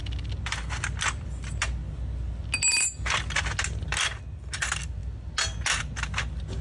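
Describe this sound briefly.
Metal tools and bike parts clinking, clanking and scraping against each other and the metal tool box as hands rummage through it. The sound is mostly many separate sharp clinks.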